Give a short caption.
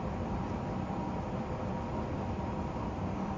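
Bus interior on the move: a steady engine and road rumble heard from inside the cabin, with a faint constant whine over it.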